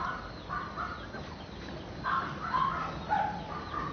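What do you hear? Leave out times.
A litter of young puppies whining and yipping in short, high calls that come in clusters.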